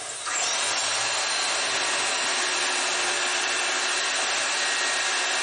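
Corded Bosch electric hand drill running steadily, drilling a hole into a welded metal part. It grows louder just under half a second in, then holds at one level.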